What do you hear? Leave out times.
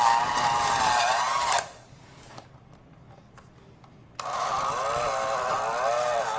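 Electric hand mixer running, its motor whine wavering up and down in pitch as the beaters work through a thick whipped-topping mixture in a plastic bowl.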